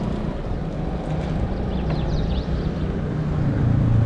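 A motor vehicle engine running with a low steady drone, getting louder near the end. A few faint high chirps about two seconds in.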